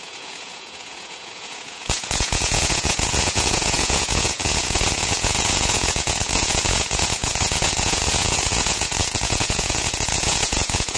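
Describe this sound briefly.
Piromax PXF214 fountain battery (Cat. F2 fireworks) burning.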